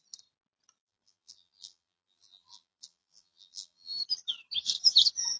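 Small birds chirping: scattered short, high chirps, then a quicker, louder run of gliding calls about four seconds in.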